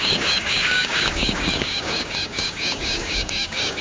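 A bird calling in a fast, even run of high chirps, about six a second, over a low background rumble.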